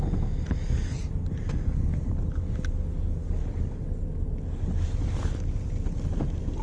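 Fishing boat's engine running steadily with a low hum, wind buffeting the microphone, and a few light clicks and knocks.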